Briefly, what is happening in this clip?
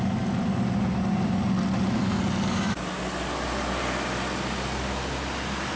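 A siren sweeps down in pitch.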